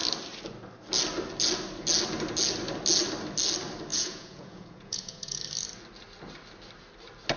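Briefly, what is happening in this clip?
Ratchet wrench with a hex bit and socket working rusty bolts off a BMX frame: bursts of fast ratchet clicking.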